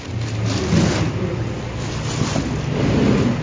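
Plastic bags crinkling in short bursts as fruit peels are handled and weighed on a kitchen scale, over a steady low hum.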